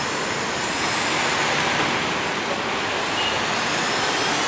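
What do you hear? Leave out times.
Steady city traffic noise: a continuous, even rush with no distinct events standing out.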